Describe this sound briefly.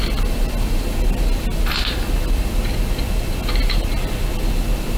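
A handful of light clicks and taps, scattered irregularly, as hands handle a wooden banjo pot and set small screws into its pre-drilled holes.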